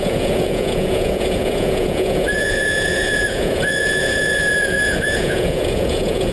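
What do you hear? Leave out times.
Steam locomotive 33-037, a DR class 52-type engine, running at speed, heard close from its side: a steady loud running noise of the engine and its wheels on the rails.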